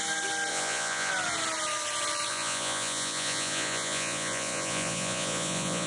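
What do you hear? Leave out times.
Model hovercraft's ducted fan running with a steady whine over a hiss.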